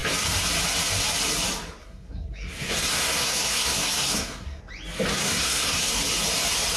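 Water rushing with a hiss, turned on and off three times for about two seconds each, each start rising quickly: water let through a Baxi combi boiler's freshly rebuilt diverter valve to work the air out of it.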